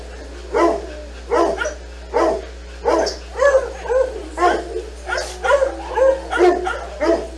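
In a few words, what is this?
dog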